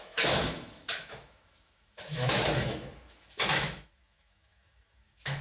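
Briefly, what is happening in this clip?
Loud, irregular bangs and crashes of household furniture and doors being knocked about and slammed. They come in clusters.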